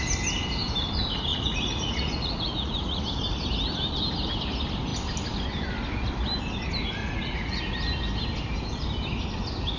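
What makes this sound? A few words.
bird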